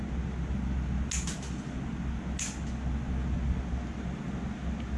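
Scissor-type pet nail clippers snipping through a Chihuahua's claws: three sharp clicks, two in the first half and one at the very end, over a steady low hum in the room.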